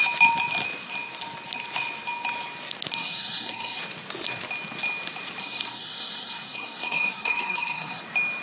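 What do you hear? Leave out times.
A small bell on a browsing Boer goat clinking irregularly, sometimes several strikes in quick succession, as the goat moves while feeding.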